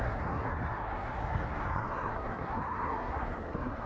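Steady road traffic noise from vehicles passing over the bridge: a continuous even wash of sound with no distinct events.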